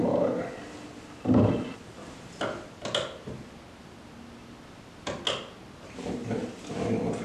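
A few sharp knocks and clicks on a wooden tabletop: a smartphone being set down, the loudest knock about a second in, then a small IKEA plastic shortcut button being handled and pressed, with light clicks over the next few seconds.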